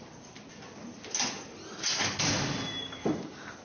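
Steel hallway lockers being slammed: a bang about one and a half seconds in, then two louder metallic slams just after two seconds, the second the loudest and ringing on, and a lighter knock a second later.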